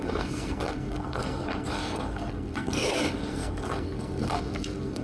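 Close-miked chewing and biting of crispy fried chicken, with small wet mouth clicks throughout and one louder bite about three seconds in.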